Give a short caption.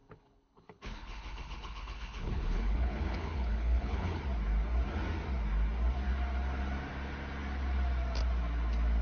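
Opel Astra H 1.7 CDTI diesel engine cold-starting after standing overnight: a few sharp clicks from the key and ignition.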